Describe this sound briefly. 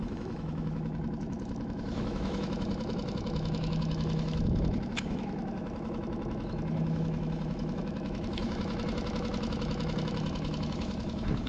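Small outboard motor running steadily at trolling speed.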